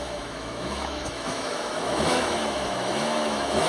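Fiat 500C's small four-cylinder engine being revved in park, heard from inside the cabin: the engine note rises and falls in several short blips from about two seconds in.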